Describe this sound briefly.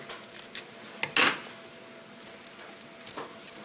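A spatula scraping and tapping on the non-stick grids of an All-Clad Belgian waffle maker as cooked waffles are pried loose and lifted. Scattered light clicks and scrapes.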